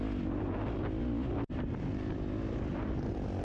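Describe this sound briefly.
Off-road racing motorcycle engine running hard under riding, its pitch swinging up and down as the throttle is opened and closed.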